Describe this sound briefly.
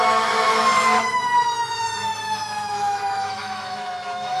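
A vehicle siren wailing: its pitch holds.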